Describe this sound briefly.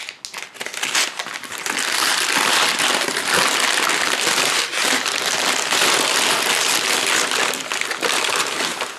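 Brown kraft-paper wrapping being slit with a knife, torn open and crumpled.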